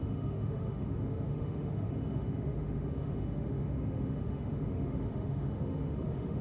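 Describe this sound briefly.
Cabin noise inside a Bombardier CRJ-700 climbing out after takeoff: its two rear-mounted GE CF34 turbofans running at climb power, a steady low roar with a few steady high tones above it.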